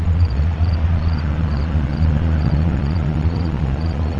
Lakeshore Ave, Toronto, ON, Canada - Two planes
Starts with crickets; later two DeHavilland Dash 8 aircraft take off in rapid succession.
Ontario, Canada